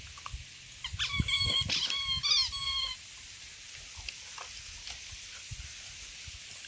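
Pit bull puppies squealing and yelping while they play-fight, a run of short, high cries about one to three seconds in. There is low rumbling in the first half, and it is quieter after that.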